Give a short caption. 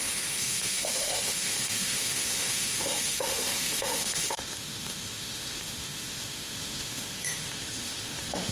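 Minced pork frying in hot oil in a nonstick wok and being stirred with a spatula. A run of sharp taps comes first.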